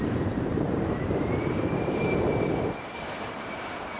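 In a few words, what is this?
jet airliner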